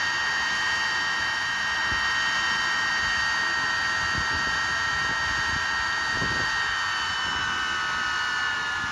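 TS-11 Iskra's single turbojet engine running on a ground engine test: a steady high whine over a hiss. About seven and a half seconds in, the whine starts to drop slowly in pitch.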